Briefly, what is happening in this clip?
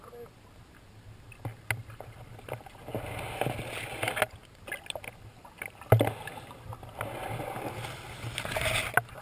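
Water noise heard through a camera held underwater: several swells of muffled rushing and sloshing water, with scattered knocks and clicks.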